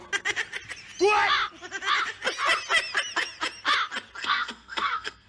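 A person laughing in quick, high-pitched giggles, about three a second, at a cat startled by a cucumber. A short loud burst comes at the very start.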